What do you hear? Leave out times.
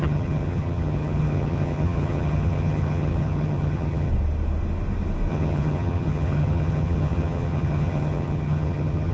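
Car engine running with tyre and road noise, heard from inside the cabin while driving on a snow-covered road: a steady low drone that shifts in pitch now and then as the engine speed changes.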